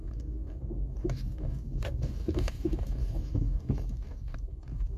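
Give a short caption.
Vehicle on the move: a steady low rumble of engine and tyres.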